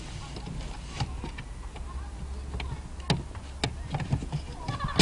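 A few faint, separate clicks and taps of a hand pressing on the plastic trim and clips around a car's tail-lamp housing, the plainest near the end.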